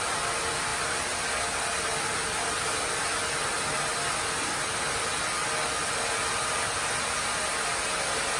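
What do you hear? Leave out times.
Carriage sawmill machinery running: the saw blade and its drive motors make a steady, even mechanical noise with no change.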